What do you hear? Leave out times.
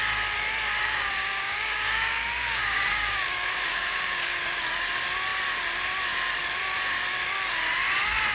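An 8-inch orbital sander with 40-grit paper running steadily over cured short-strand fibreglass body filler, its whine wavering up and down in pitch over a loud hiss of sanding.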